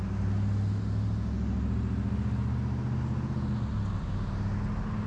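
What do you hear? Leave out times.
Road traffic: cars passing close by on the street.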